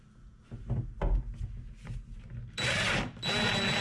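DeWalt 20V MAX cordless drill driving a screw into a plastic wall anchor in drywall; the screw spreads the anchor as it goes in. A few light knocks come first, then the drill runs for about a second and a half from about three seconds in, with a steady high whine, and stops with a thump.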